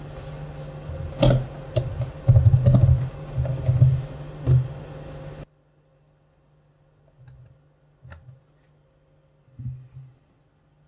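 Typing on a computer keyboard: a run of key clicks in the first half, the loudest about a second in, over a faint steady hum that cuts off about five seconds in. A few faint single clicks follow.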